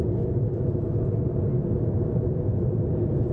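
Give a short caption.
Cabin noise of a jet airliner in cruise: a loud, steady rumble of airflow and engines with a faint, even hum.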